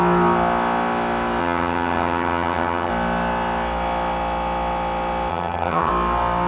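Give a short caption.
ProtoTRAK RMX CNC bed mill cutting a slot with an end mill: a steady machining whine made of several held tones over a noisy background.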